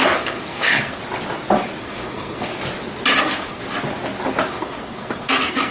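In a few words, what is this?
knife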